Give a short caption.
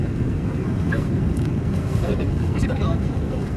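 Steady wind noise on the microphone over the wash of surf, with faint voices now and then.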